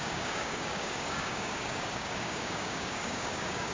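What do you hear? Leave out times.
Waterfall pouring over boulders into a plunge pool: a steady rush of falling water.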